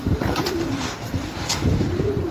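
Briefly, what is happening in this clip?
A bird calling in two low, rising-and-falling notes, with a few sharp clicks or knocks in between.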